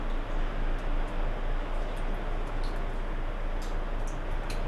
Għar Hasan cave, Ħal Far, Birżebbuġa, Malta - water drops
water drops falling from the rocks in Għar Hasan cave
(SD702, DPA4060)
3 April 2017